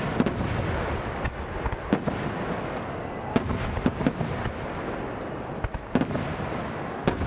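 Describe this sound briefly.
Japanese starmine fireworks display: shells bursting in rapid volleys, sharp reports coming singly and in quick clusters over a continuous crackle and rumble.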